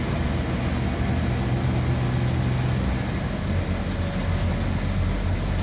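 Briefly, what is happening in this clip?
Scania K230UB city bus's rear-mounted 9-litre five-cylinder diesel engine and ZF Ecomat automatic gearbox, heard from inside the passenger cabin at the rear while driving, with road and body noise.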